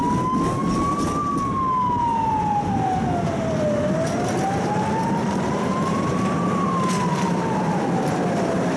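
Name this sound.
siren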